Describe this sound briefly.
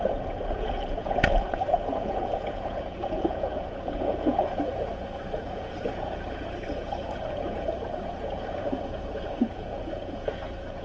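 Swimming-pool water heard underwater: a dense, muffled rushing and bubbling from swimmers kicking overhead.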